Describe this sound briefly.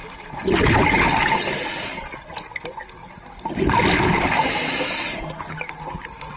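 A diver breathing underwater.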